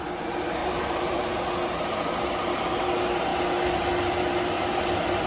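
ATC CNC router humming steadily with a constant tone as its Z axis is jogged down with the hand wheel. The hum grows slightly louder about half a second in.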